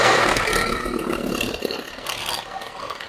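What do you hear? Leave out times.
Reciprocating saw cutting through a wooden board.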